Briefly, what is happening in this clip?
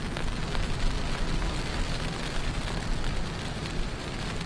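Heavy rain falling steadily, an even hiss.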